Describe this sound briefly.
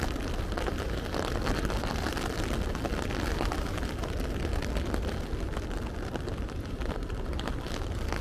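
Steady rain.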